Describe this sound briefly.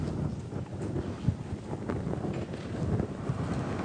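Low, uneven rumbling and rustling on the microphone, with a few soft clicks and knocks.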